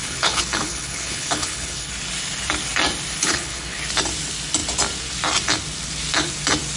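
A perforated metal ladle scraping and knocking against a kadai as vegetables in masala are stirred and sautéed, with irregular sharp clinks over a faint steady sizzle.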